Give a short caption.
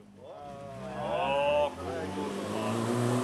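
Rally cars driven hard on a tarmac stage, engines revving up through the gears with the pitch climbing and dropping back at each shift.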